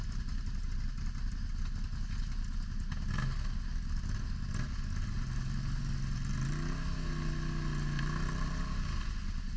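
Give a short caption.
ATV engine running while riding.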